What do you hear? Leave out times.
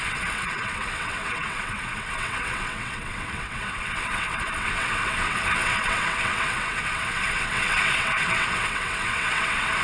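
Scooter riding along a road.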